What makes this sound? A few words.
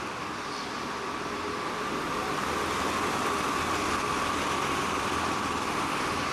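go-kart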